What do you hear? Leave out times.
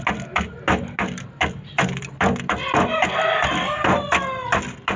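Gamecock pecking rice from a metal pan.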